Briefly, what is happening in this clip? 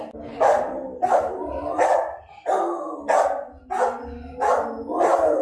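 Rottweilers howling together in long, wavering, overlapping howls, broken by short sharp barks and yips.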